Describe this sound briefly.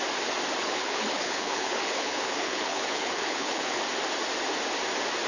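Small waterfall cascading in several streams over boulders into a pool: a steady, even rush of falling water.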